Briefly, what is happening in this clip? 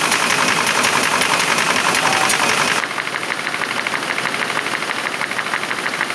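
Paper-handling machinery, a folding machine feeding a palamides gamma automatic delivery, running with a rapid, even clacking as printed sheets pass through.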